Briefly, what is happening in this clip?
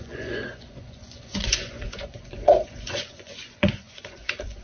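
Stick blender running steadily in a bowl of soap batter.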